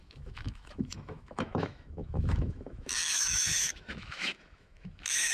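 A few knocks, then a fishing reel's drag screaming twice, each burst under a second, as a hooked kingfish pulls line off the reel.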